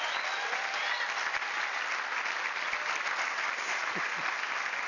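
Audience applauding steadily, with a brief cheer near the start.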